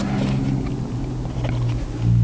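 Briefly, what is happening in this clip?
Coloured pencil scratching over the paper of a colouring-book page in short, repeated shading strokes.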